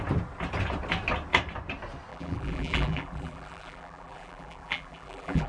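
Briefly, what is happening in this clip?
Irregular knocks and clunks of a motorcycle frame and its newly fitted monoshock swing arm as a person climbs on and settles his weight on the bike on its centre stand.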